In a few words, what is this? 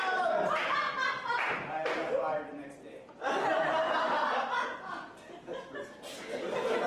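audience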